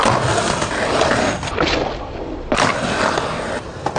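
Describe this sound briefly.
Skateboard wheels rolling on concrete, broken by the sharp clacks of board pops and landings.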